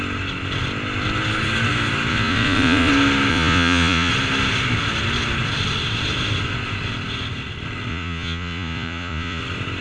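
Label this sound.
dirt bike engine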